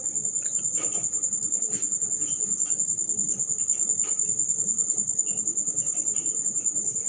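A continuous high-pitched insect trill, pulsing rapidly and evenly, with a few faint knocks now and then.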